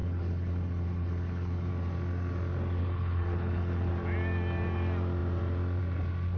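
Small outboard motor pushing an inflatable dinghy at an even cruising speed: a steady, unchanging engine drone with a low hum, over a hiss of water and wind.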